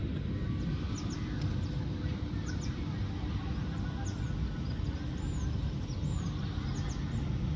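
Birds chirping: short high chirps come every second or so over a steady low rumble of outdoor noise.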